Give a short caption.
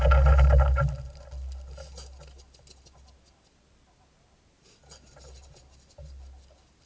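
Scraping, rubbing and bumping on a trail camera's housing in three bouts with a heavy rumble.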